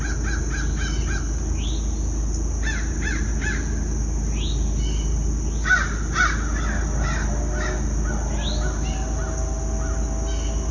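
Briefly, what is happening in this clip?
Outdoor bird chorus: many short chirps and quick trills from small birds over a steady, high insect drone.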